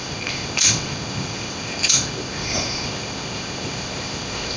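Cheap scissors snipping moustache hair along the lip line: two short snips a little over a second apart, with a few fainter ticks around them.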